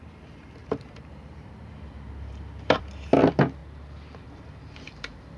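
Long-nose pliers cutting and handling the wires of an LED floodlight's driver: a few sharp clicks, the loudest a quick cluster about three seconds in, over a steady low hum.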